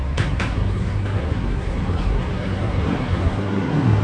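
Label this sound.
rumble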